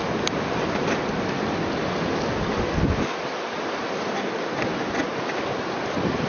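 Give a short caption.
Steady rushing of a mountain river.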